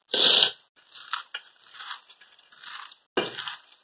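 A hand squishing and crunching coarse ground chana dal batter with whole soaked dal and herbs in a steel bowl, in short irregular bursts. The loudest come about half a second in and near the end.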